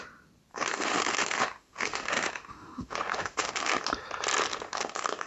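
Small clear plastic zip-lock bag crinkling as hands handle it, in irregular bursts with short pauses between.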